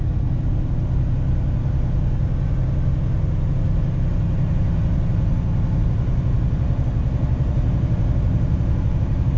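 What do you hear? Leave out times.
Steady low drone of a heavy truck's diesel engine and tyre noise, heard from inside the cab while driving on a snowy highway.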